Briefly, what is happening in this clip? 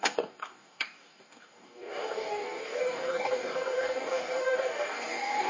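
Bowl-lift stand mixer's motor running with the flat beater creaming butter and confectioner's sugar.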